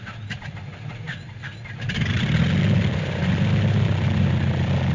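An engine being started: irregular sputtering pops at first, then about one and a half seconds in it catches and runs steadily and louder.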